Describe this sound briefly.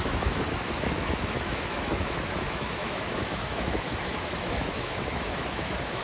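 Torrential rain pouring onto pavement, with gusting wind buffeting the microphone.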